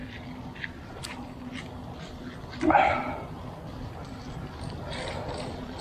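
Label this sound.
sigh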